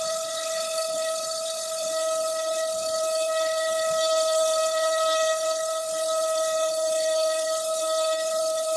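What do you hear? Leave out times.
Cobra 2208 2000 kV brushless motor spinning a 6x4.5 two-blade propeller on a thrust stand, a loud steady whine that holds one pitch. It is under heavy load, drawing about 20 amps on a 4S battery through a 12 A ESC well beyond its rating.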